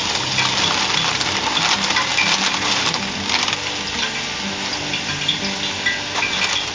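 Sizzling in a hot pot as handfuls of collard greens are dropped onto onions and salt pork cooking in it, with the plastic bag of greens crinkling.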